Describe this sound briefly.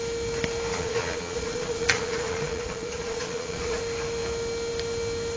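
Steady electrical hum with a few scattered light clicks and taps.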